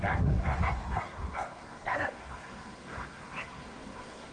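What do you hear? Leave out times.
A dog barking and yipping in short repeated calls.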